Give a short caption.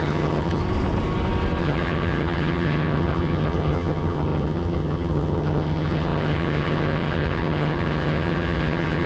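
Four-cylinder dirt-track race car engine heard from inside the cockpit, running continuously at speed on the track. Its pitch dips and climbs again several times as the car lifts and gets back on the throttle through the corners, over a rush of road and wind noise.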